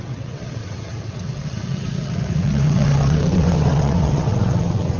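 A motor vehicle passing by, its low engine rumble swelling for a couple of seconds and then fading.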